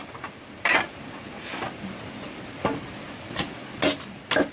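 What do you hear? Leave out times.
A machete knocking into bamboo poles to split them into strips: irregular sharp cracks and knocks, a few drawn out into short crackling splits as the bamboo gives along its grain.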